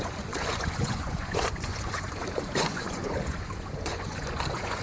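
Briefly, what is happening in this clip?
Sea water sloshing and splashing around a camera held at the water's surface.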